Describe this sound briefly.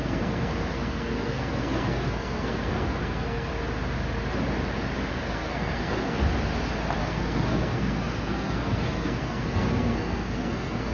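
Caterpillar 340F long-reach excavator's diesel engine running steadily while it works, with a few faint knocks.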